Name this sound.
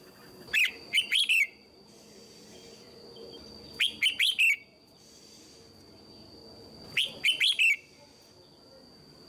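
bulbul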